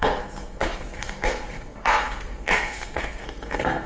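A deck of glossy tarot cards being shuffled by hand: a run of sharp slaps and riffles, about one every half second or so.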